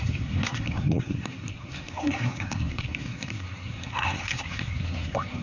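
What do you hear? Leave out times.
A hooked fish splashing at the water's surface as it is hauled in by hand line toward a rocky bank, over a steady low wash of water.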